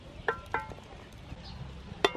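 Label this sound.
rooster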